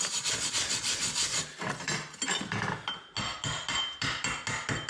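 A wire brush scrubbing quickly back and forth over fresh stick-weld beads on steel plate. About three seconds in, it gives way to a chipping hammer tapping the beads with sharp metallic clinks, about four a second, knocking the flux slag off to bare the weld.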